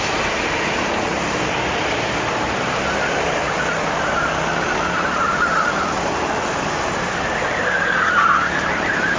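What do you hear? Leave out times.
Several Sodi RT8 rental karts running on the track, their engines rising and falling in pitch as they pass, accelerate out of corners and brake, over a steady wash of engine noise.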